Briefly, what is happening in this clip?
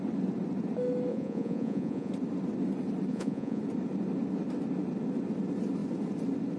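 Steady drone of a jet airliner cabin in flight: engine and airflow noise heard from a window seat beside the engine, even and unchanging.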